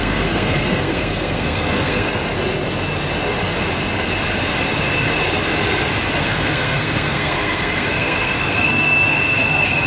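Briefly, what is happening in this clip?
Container freight wagons rolling past close by, a steady rumble and clatter of wheels on rail.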